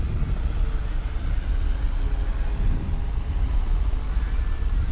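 Wind buffeting the camera microphone: a steady, heavy low rumble.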